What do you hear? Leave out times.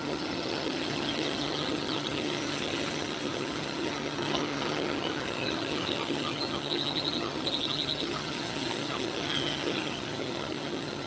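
Small birds chirping in short, frequent calls over a steady rushing background noise.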